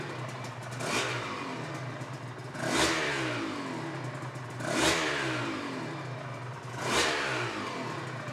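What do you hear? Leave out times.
Aprilia RS 250's two-stroke 90° V-twin running through twin carbon silencers.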